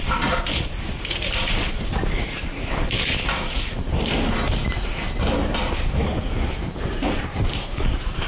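A horse's hooves shifting on the wash-stall floor: a few irregular clops and scuffs.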